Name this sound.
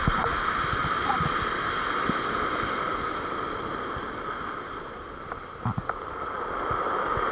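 ocean surf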